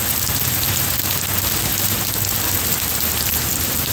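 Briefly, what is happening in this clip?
Steady rain falling on paving and garden, a dense patter of separate drops over an even hiss, with a faint low hum underneath.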